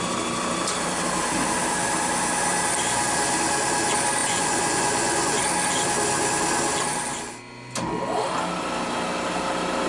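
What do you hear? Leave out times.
Milling machine spindle running steadily as it drills into a flat metal block.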